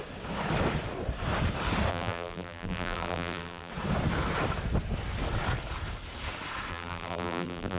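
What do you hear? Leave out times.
Wind rushing over a ski-mounted action camera's microphone while skiing downhill, mixed with skis hissing and scraping through snow.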